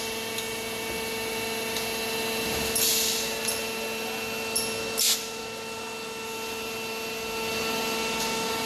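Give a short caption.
Concrete block off-bearing and cubing machine running: a steady machine hum with a constant tone, broken by several short hisses and a few clanks as the gripper picks up and stacks the blocks.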